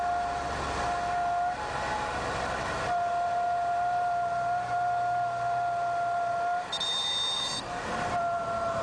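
Cessna 182's stall warning horn sounding a steady, horn-like tone in several stretches over engine and wind noise, the sign that the wing is near the stall in the landing flare. A brief high squeal comes about six and a half seconds in, and the low engine hum changes about two and a half seconds in.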